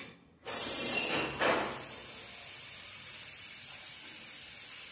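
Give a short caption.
Wildfire four-post car lift being lowered.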